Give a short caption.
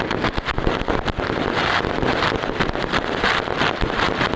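Fireworks display: a dense, continuous crackle of many small bursts from crackling star shells and ground fountains, going on without a break.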